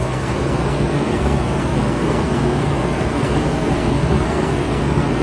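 2013 Bard 3.5-ton wall-hung heat pump running in cooling mode: a steady hum from the compressor and condenser fan, getting slightly louder about half a second in.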